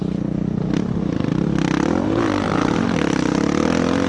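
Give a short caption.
Motocross dirt bike engine revving up and down over and over as the throttle is worked, with frequent short knocks and rattles from the bike over rough ground.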